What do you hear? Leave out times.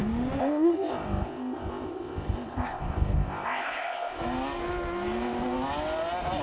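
Trophée Andros ice-racing car engines revving hard as the cars slide across a snow and ice circuit. The engine pitch rises and falls over and over with throttle and gear changes.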